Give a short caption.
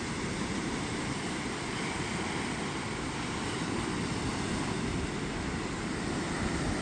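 Ocean surf breaking and washing up a sandy beach, with wind rumbling on the microphone.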